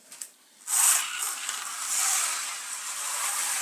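Slot car starting off about a second in and running on a plastic track: a steady whir from the car's small electric motor.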